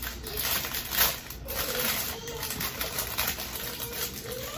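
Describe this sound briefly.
Earring packaging being handled and crinkled as earrings are put back into it: a run of rustles and small clicks.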